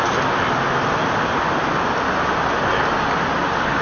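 Steady street traffic noise: a continuous, even rumble and hiss of vehicles running on the road.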